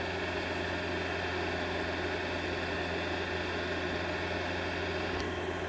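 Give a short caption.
Bobcat compact track loader's diesel engine running steadily under load, powering the hydraulic driver that turns a steel ground screw into the ground.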